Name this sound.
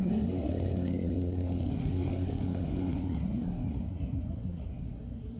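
engine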